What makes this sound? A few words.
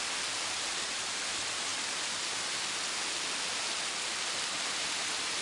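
noise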